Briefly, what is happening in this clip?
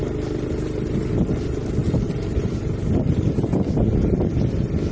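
Motorcycle engine running steadily while riding along at road speed.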